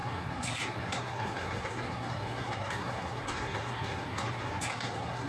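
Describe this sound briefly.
Scattered light clicks and taps of a pencil and pen handled and set against paper on a glass-topped desk, about eight in all.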